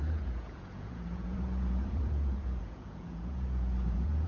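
Motorboat running along a river: a steady engine tone under a low rumble that swells and fades about every two seconds.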